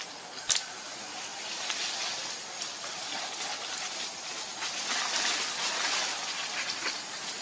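Outdoor ambience of light rustling and crackling, with a sharp click about half a second in over a steady faint hiss.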